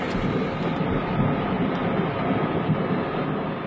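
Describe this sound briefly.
Steady road and engine noise inside a moving car's cabin, a constant rumble and rush.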